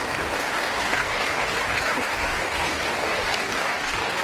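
Audience applause, steady and unbroken.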